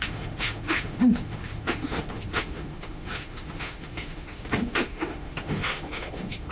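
Sharp, wet sucking slurps as cooked snails are sucked out of their shells, irregular, about three a second.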